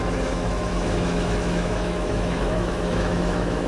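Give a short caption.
A steady engine drone with a constant low hum, holding even throughout.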